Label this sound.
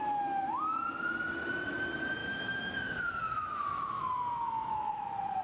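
fire truck siren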